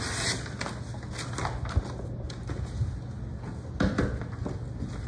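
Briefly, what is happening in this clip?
A sheet of paper rustling as it is handled and pressed flat onto a wooden board.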